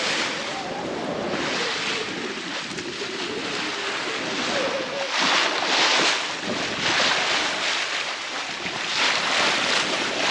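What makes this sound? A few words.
water on hull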